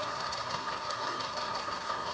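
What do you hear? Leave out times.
Milling machine with a shell cutter taking a 25-thousandths pass across a steel steering arm: a steady cutting noise with a constant two-pitched whine. The cut is running smoothly and leaving a good finish.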